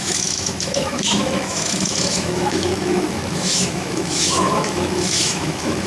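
Small kitchen knife slicing through a raw peeled potato held in the hand: faint, irregular cuts about once a second, over a low steady hum.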